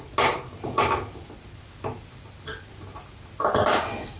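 Screwdriver tightening the screws of a metal mounting bracket into the back of a monitor: faint, even ticks about twice a second that stop after about a second, then a few light taps and handling noise near the end.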